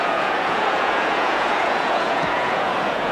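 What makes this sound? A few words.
crowd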